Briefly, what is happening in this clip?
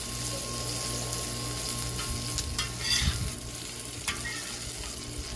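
Diced onions sizzling steadily on a steel discada (plow-disc wok) over a charcoal fire. A long-handled metal spoon scrapes and clinks against the disc as they are stirred, in runs of short strokes.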